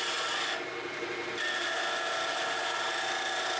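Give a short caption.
Wood lathe running with a steady motor hum while a hand-held skew chisel cuts a thin spinning walnut spindle. The cutting makes a continuous rasping sound that breaks off briefly several times as the tool is lifted and set again.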